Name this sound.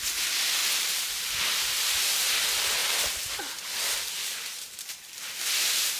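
dry leaves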